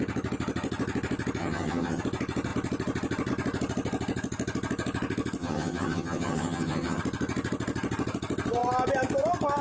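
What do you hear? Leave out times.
Robin EY28D 7.5 hp single-cylinder four-stroke engine running at a steady idle, its even firing pulses unchanging.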